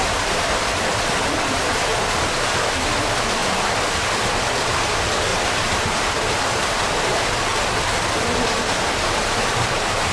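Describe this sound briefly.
Steady, even outdoor background hiss by a garden pond, with no distinct events.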